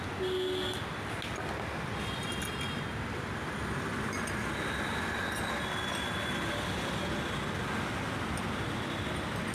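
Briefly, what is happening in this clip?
Steady city road traffic from passing cars, scooters and buses.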